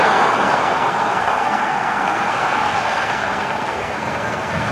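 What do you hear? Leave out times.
Massey Ferguson 640 combine harvester running as it cuts wheat, a steady mechanical rush that rises and falls in level.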